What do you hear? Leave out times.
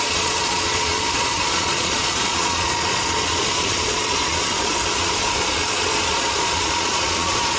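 Homemade band sawmill running steadily, its blade cutting lengthwise through a teak beam with a steady hiss and a faint steady tone.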